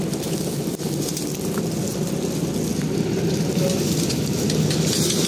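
Fire hose spraying water onto burning brush, a steady loud rushing hiss, over the continuous noise of a running engine.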